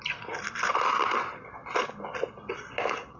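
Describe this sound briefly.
Ice coated in matcha green tea powder being bitten and chewed.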